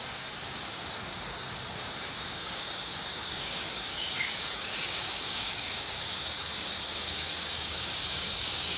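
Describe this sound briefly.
Dog-day cicada (Neotibicen canicularis) singing.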